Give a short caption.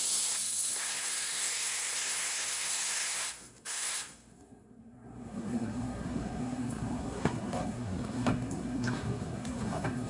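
Three-group pod espresso machine running with a steady low hum.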